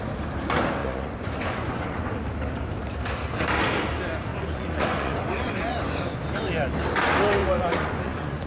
Thames riverside - Skaters and passers-by. In front of, and below the Royal National Theatre.
[Hi-MD-recorder Sony MZ-NH900, Beyerdynamic MCE 82]
14 February 2013, 18:33